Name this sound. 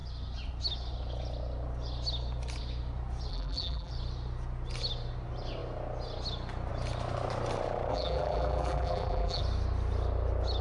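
helicopter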